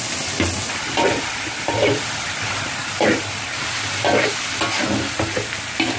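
Rice frying in a wok, a steady sizzle, while a metal fork stirs it into the chicken and vegetables, scraping and clacking against the pan about once a second.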